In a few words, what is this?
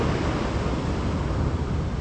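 ocean surf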